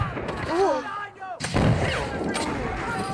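Flintlock musket gunfire from a film soundtrack. There are two loud, heavy reports, one at the start and one a little under one and a half seconds in, with a fainter shot later and voices between them.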